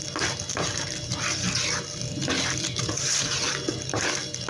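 Wooden spoon stirring thick, sticky pão de queijo batter in a stainless steel bowl, with several sharp knocks of the spoon against the bowl among the wet stirring noise.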